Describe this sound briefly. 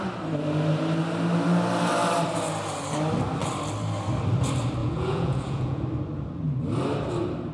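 Rally car engines driven hard through a special stage, the revs climbing and dropping with each gear change.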